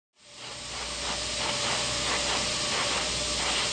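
A steady hiss that fades in within the first second and then holds, with a faint thin steady tone under it.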